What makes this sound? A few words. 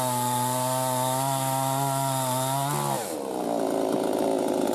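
chainsaw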